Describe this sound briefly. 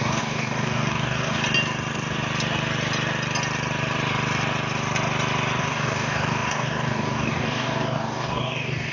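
The 7 hp petrol engine of a VIS 100-BR walk-behind rotary weeder runs steadily while its rotary blades churn through the soil.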